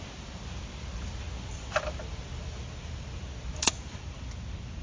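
Two short sharp clicks, about two seconds apart, the second louder, over a steady low rumble.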